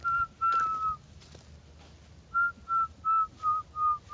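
A person whistling short, clear notes to call dogs, each note a little lower than the last. There are three notes in the first second, the last one drawn out, then after a pause a quick run of about six notes, roughly three a second.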